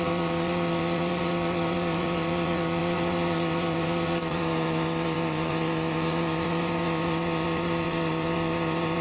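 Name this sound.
electrical hum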